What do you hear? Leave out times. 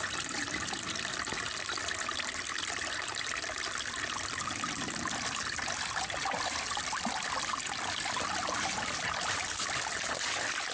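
Shallow woodland creek trickling, a faint steady water sound.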